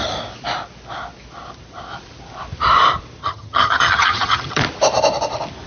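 A girl panting in short, breathy gasps, spaced out at first and then louder and faster, with a single sharp knock just before four and a half seconds in.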